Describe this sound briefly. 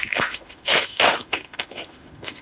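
A few sharp clicks of trading cards being handled.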